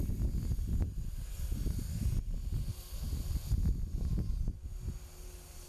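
Electric Align T-Rex RC helicopter hovering and skimming low over the ground, its motor and rotor giving a steady high whine over an uneven low rumble.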